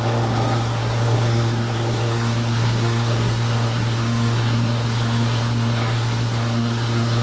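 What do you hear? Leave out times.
Light aircraft's piston engine and propeller droning steadily in cruise, with a strong low, even hum, heard from inside the cabin.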